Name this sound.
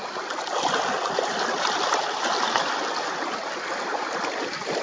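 waves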